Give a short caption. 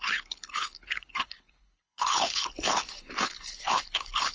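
A person eating, heard close up.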